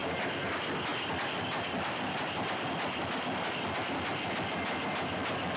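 A group of drummers beating large drums in a fast, dense, unbroken rhythm, loud and steady.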